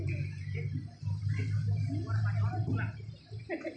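Distant voices of players and onlookers calling out across an outdoor football pitch, over a steady low hum. A single sharp knock comes just before three seconds in.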